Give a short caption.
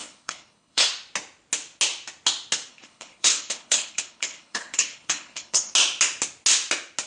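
Hands slapping and patting a lump of raw clay during wedging.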